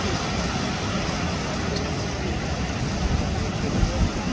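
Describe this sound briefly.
Steady noise of ocean surf breaking on the shore, with wind buffeting the microphone in a low rumble and faint distant voices.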